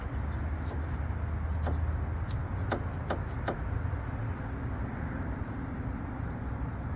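Light clicks and knocks from a hand handling a disc brake caliper and rotor on a bare front hub, about four of them between one and a half and three and a half seconds in, over a steady low rumble.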